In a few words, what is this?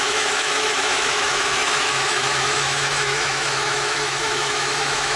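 drone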